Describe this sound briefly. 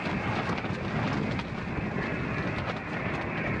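Steady hiss of static from a 2-metre FM radio's speaker on an empty channel, with no station coming through.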